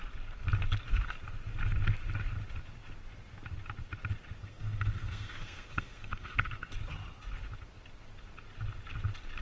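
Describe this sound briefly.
Hardtail mountain bike (Mondraker Vantage) riding fast down a rocky forest trail: tyres rumbling over stones, with the bike rattling and knocking over the bumps.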